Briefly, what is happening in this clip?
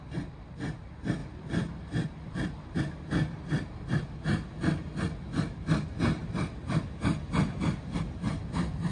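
Steam locomotive chuffing as it pulls away under load.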